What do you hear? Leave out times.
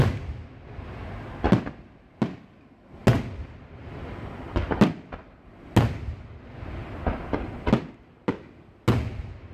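Fireworks display: aerial shells bursting with sharp bangs, mixed with stretches of dense crackling.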